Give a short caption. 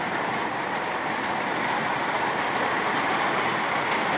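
Ride-on miniature train rolling along its track, heard from one of its riding cars: a steady rolling noise of wheels on the rails.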